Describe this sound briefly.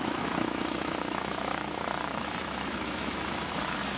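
Grumman G-164 Ag-Cat biplane's piston engine and propeller running at display power in flight, a steady droning hum.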